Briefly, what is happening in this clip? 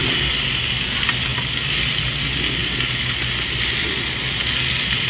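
Cubes of ribeye steak sizzling on a flat-top griddle heated to 400 degrees on a gas grill.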